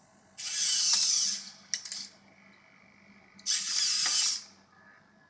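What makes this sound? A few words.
servo motor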